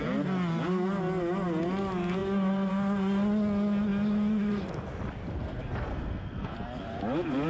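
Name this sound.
dirt bike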